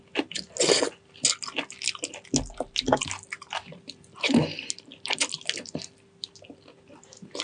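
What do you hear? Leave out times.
Close-miked chewing and lip-smacking of a person eating braised pig's trotters: irregular wet smacks and clicks. A faint steady hum runs underneath.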